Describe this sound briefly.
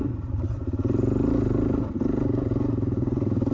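Dirt bike engine running under throttle on a trail ride, heard close from the bike itself.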